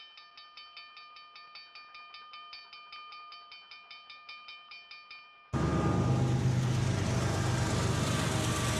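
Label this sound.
freight train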